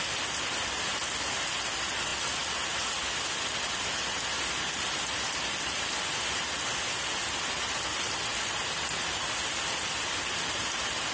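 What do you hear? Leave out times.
Steady rain falling: an even hiss with faint scattered drop ticks, holding at one level throughout.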